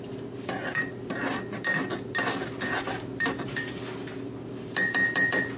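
A metal spoon stirring creamer into coffee in a ceramic mug, clinking against the sides. Near the end come four quick, sharp clinks in a row.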